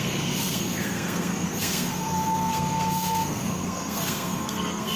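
Roadside outdoor ambience: a steady low hum and hiss, with one held whistle-like tone lasting about a second in the middle and faint short high beeps repeating about twice a second near the end.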